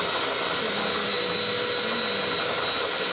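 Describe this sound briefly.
Electric hand mixer running at a steady speed, its twin beaters whipping cream in a glass bowl, with an even, high motor whine.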